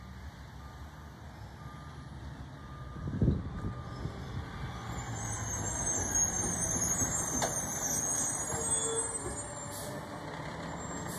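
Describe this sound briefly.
Automated side-loader garbage truck pulling up.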